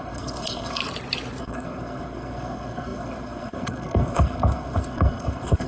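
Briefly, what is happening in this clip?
Wooden spoon stirring thick banana batter in a mixing bowl.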